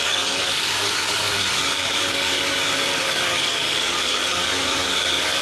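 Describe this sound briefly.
Angle grinder with an abrasive disc starting up sharply and running steadily with a high whine while grinding a metal part of a bench vise.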